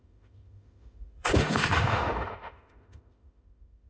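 A .45-caliber Kibler Southern Mountain flintlock rifle fires a single shot about one and a half seconds in, loaded with 50 grains of homemade hay-charcoal black powder. A faint click comes just before the report, and the shot echoes and dies away over about a second. The charge goes off promptly, firing fine.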